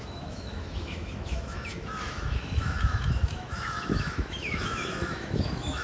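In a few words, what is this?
crow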